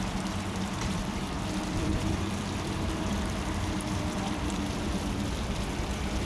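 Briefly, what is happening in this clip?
Motor vehicle engine accelerating.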